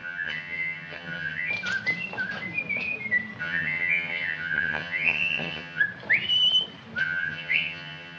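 A man whistling a tune in quick short notes, ending in three rising swoops, over the hum and hiss of an old film soundtrack.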